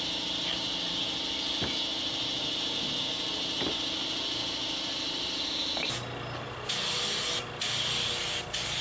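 Aerosol spray can of adhesion promoter hissing steadily for about six seconds. Then a compressed-air paint spray gun hisses, stopping briefly a few times as the trigger is let off.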